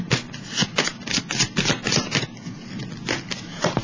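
A tarot deck being shuffled by hand: a quick run of card flicks, about six a second, that thins out after two seconds into a few single snaps as a card is drawn.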